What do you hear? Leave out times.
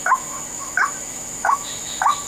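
Lure recording of a white-breasted waterhen (wak-wak) call played on a loop.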